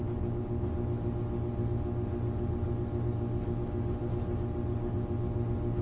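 GE GTW500ASNWS top-load washer running, a steady hum with several steady tones from its motor that does not change.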